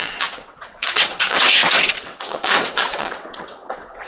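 Several short knocks and handling clatter as a laptop is set down and shifted on top of a clothes dryer.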